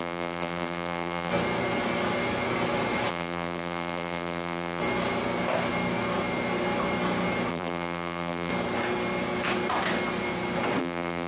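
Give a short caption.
Electric stand mixer running steadily while mashing boiled potatoes, a constant motor hum, with a few sharp knocks of utensils against the bowl.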